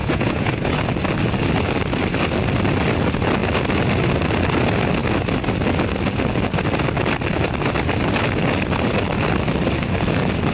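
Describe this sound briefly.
Onboard sound of a Caterham Seven race car at speed: the engine running hard under heavy wind rush on the camera microphone, a steady, loud roar of noise.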